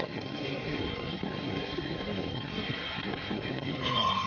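Wind roar and buffeting on a motorcycle-mounted action camera's microphone while riding at speed. About four seconds in, a steady high beep starts and lasts about a second.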